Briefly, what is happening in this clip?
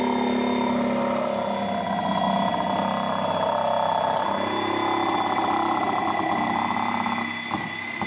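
Corded reciprocating saw cutting through the weathered wooden boards of a playset panel, running steadily with a high whine.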